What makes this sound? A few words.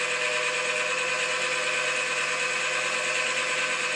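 planer feed drive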